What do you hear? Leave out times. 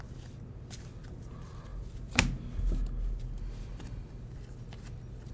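Baseball cards being handled and sorted by hand: faint flicking and sliding of card stock.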